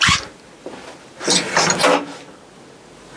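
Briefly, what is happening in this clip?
Metal hand tools clicking and clanking while a bicycle's crank is being taken apart and tools are handled at a steel tool chest.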